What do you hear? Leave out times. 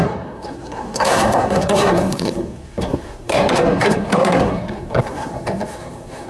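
Screws being driven home with a hand screwdriver to tighten a front lip spoiler.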